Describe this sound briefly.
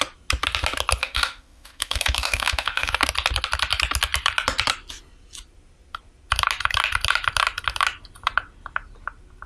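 Typing on a GK61 mechanical keyboard fitted with lubed Gateron Optical Red linear switches.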